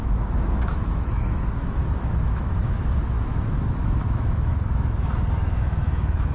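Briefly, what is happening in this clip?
Steady city street traffic noise: an even low rumble of passing cars and buses, with a few faint clicks.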